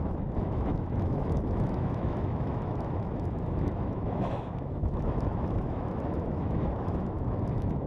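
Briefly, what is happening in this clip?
Wind rushing over a helmet-mounted action camera's microphone, mixed with a snowboard scraping and hissing over snow while it is towed at speed.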